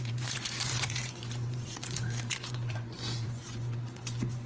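Pokémon trading cards being flipped through in the hands, card stock rubbing and flicking with quick papery clicks and rustles, thickest in the first second. A steady low hum runs underneath.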